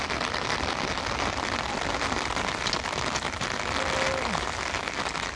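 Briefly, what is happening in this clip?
Steady rain falling on canvas tents, plastic tarps and gravel: an even, dense hiss of many small drops with no let-up.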